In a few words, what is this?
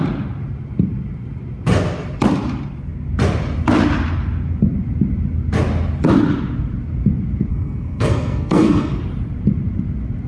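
catcher's mitt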